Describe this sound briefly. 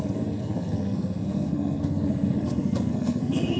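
A small engine running nearby in street traffic, growing louder.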